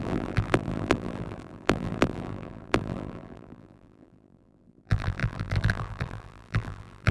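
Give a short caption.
Consumer firework cakes going off: a string of sharp launch shots and aerial bursts, with a trailing hiss after the bursts.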